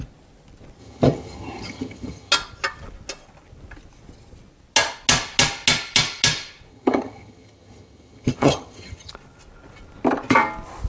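Small hammer peening rivets on a 1968 Ford Torino's steel shifter plate, set on a steel block. The strikes ring like metal: a quick run of about six, roughly three a second, a little past the middle, with single knocks and clinks before and after as the part is shifted and set down.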